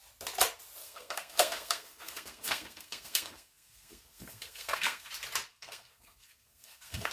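Sheet of wrapping paper rustling and crinkling as it is handled and laid onto a wooden tabletop, in a series of short, irregular bursts.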